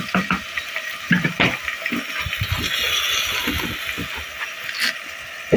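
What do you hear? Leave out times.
A wooden spoon stirring and scraping chopped tomatoes in a metal pot, with irregular knocks against the pot over a steady frying sizzle. The stirring gets busier.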